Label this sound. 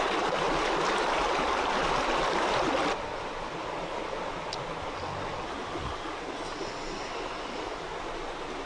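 stream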